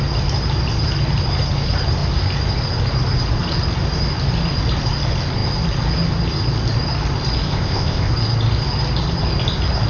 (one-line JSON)
{"title": "Beach Castle Resort, Longboat Key, Florida, USA - Beach Castle Resort Fountain", "date": "2021-03-22 18:46:00", "description": "Evening recording near Beach Castle Resort fountain", "latitude": "27.41", "longitude": "-82.66", "altitude": "8", "timezone": "America/New_York"}